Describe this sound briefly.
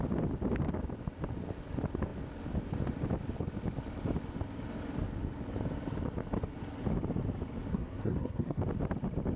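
Motorcycle engine running at a steady riding pace, heard from on the bike, with uneven buffeting and road noise.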